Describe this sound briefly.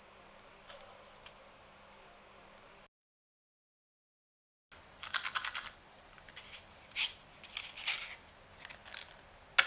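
Cricket chirping: a steady, high, rapidly pulsing trill.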